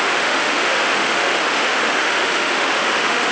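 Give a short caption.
Fast river water rushing over rocks: a steady, even hiss.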